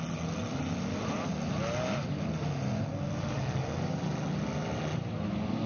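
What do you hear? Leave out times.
Several compact-car engines revving up and down at once in a demolition derby, with sheet-metal crashes as the cars ram each other, several times over.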